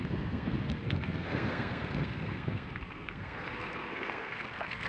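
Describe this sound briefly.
Shallow seawater swishing and splashing around wading legs.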